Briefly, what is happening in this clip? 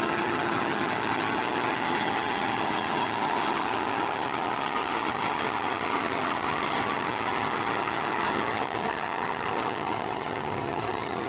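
Tatra 815 6x6 trial truck's diesel engine working hard as the truck crawls through deep mud, with a high whine that rises and falls.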